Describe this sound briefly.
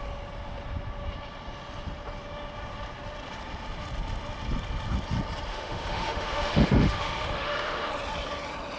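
WLtoys WL915-A RC jet boat's brushless motor whining steadily as the boat runs on the water, with small shifts in pitch as the throttle changes.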